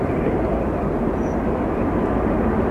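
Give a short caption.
Jet engines of a heavy cargo airliner, a steady even rumble that holds its level without rising or falling.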